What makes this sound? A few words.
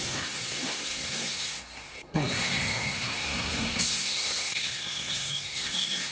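table saw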